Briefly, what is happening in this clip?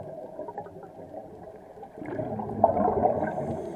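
A scuba diver breathing through a regulator underwater.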